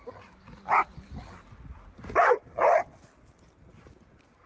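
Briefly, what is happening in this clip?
A dog barking.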